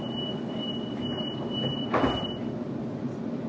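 Inside a Sydney Trains Waratah carriage: the door-closing warning beeps, a high tone repeating quickly, stop about two and a half seconds in, just after the sliding doors shut with a thud. The train's equipment hums steadily underneath.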